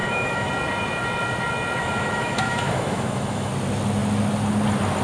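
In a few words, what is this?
thunderstorm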